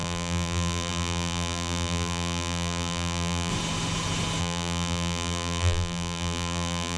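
Subaru Forester's 2.5-litre flat-four idling steadily while it warms to operating temperature, burping air out of the freshly refilled cooling system, with a steady fan-like rush over the engine note. There is a brief low bump about five and a half seconds in.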